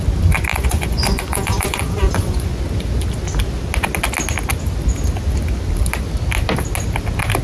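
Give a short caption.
Gray squirrel chewing dried corn kernels: irregular clusters of small, crisp cracking clicks, some runs quick and tightly spaced, others single.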